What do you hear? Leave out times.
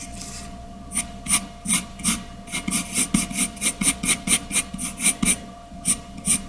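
Graphite pencil scratching faintly on drawing paper.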